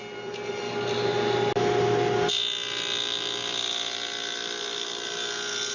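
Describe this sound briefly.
Table saw running with a steady hum and cutting wood fed across it on a crosscut sled, the sound breaking off and resuming abruptly several times.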